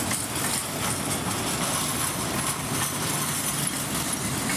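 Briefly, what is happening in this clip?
Freight train boxcars rolling past close by: a steady, unbroken noise of steel wheels running on the rails.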